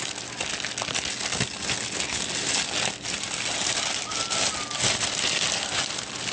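Plastic bread bag crinkling continuously as it is handled and opened, with many small irregular crackles.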